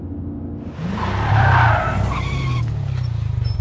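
A car running with its tyres screeching, the screech swelling to its loudest about two seconds in and fading into a low engine rumble.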